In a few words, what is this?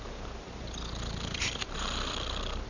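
cat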